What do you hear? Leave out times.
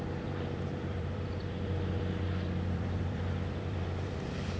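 Boat engine running steadily with a low drone, swelling louder several times as it passes.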